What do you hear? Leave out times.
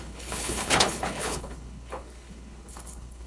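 Paperwork and evidence-kit packaging being handled: irregular rustling and crinkling in bursts.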